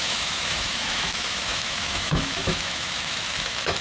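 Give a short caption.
Shredded chicken, green beans and onion sizzling with a steady hiss in a hot nonstick pan as they are tossed with a wooden spatula.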